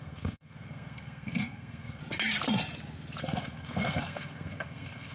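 A metal cooking pot and the metal plate lid on it clattering and clinking as they are handled: a handful of sharp metallic knocks, the loudest a little before the middle.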